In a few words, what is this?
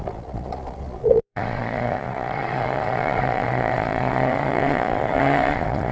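car engine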